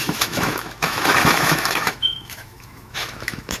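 Crinkly white packing wrap rustling as it is pulled out of a cardboard box, for about two seconds, followed by a few light knocks and handling noises.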